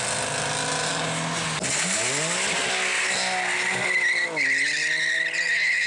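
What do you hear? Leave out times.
High-performance cars accelerating hard away one after another, their engines revving up and dropping between gears.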